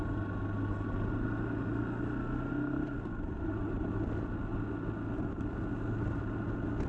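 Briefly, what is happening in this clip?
Suzuki Gixxer 150's single-cylinder engine running as the bike pulls away and accelerates.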